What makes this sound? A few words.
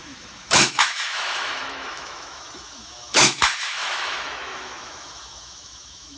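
rifle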